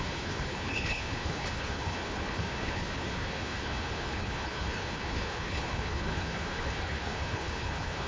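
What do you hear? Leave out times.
Loaded covered hopper cars of a freight train rolling by at speed: a steady rumble of steel wheels on the rails, with a thin high squeal from the wheel flanges on the curve.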